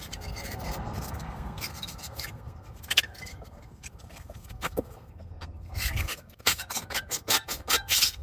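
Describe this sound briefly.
Metal hand scraper scraping grass and soil off a concrete footpath edge, in quick repeated strokes and later in slower, quieter ones.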